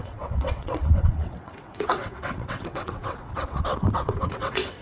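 Labrador puppy panting in quick, rapid breaths, with low thumps about a second in and a few sharp clicks as it mouths a person's hand.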